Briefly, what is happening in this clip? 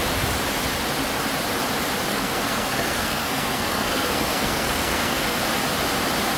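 Heavy tropical downpour: a loud, steady rush of rain heard from under a corrugated metal roof, with water streaming off its edges.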